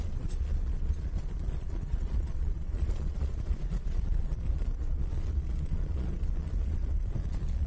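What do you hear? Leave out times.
A car driving on a dirt road, heard from inside the cabin: a loud, deep, steady rumble of tyres and road noise that runs on without change.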